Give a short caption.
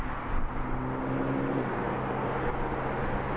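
BMW M2 CS's S55 twin-turbo straight-six accelerating hard away.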